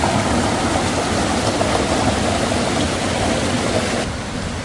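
Steady rush of falling water. It drops abruptly in level about four seconds in.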